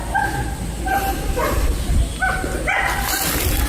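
A few faint, short animal calls, spaced about half a second to a second apart, from a distant animal, over a low steady rumble.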